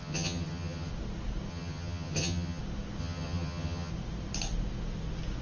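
Three soft computer mouse clicks, about two seconds apart, over a steady low hum.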